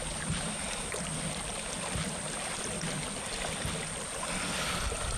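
Old Town Topwater PDL pedal-drive kayak underway: a low, steady rumble of the pedal propeller drive and water along the hull, with a few faint clicks.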